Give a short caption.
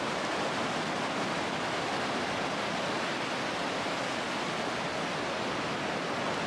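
Steady rush of Mediterranean surf breaking on a sandy beach, a loud, even wash of water noise.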